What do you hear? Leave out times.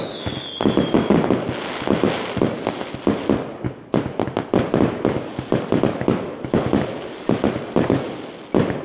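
Fireworks going off in quick, irregular bangs and crackles.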